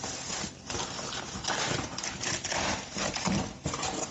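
Cardboard shipping box being opened by hand: its flaps pulled apart, scraping and rustling in a few short noisy bursts.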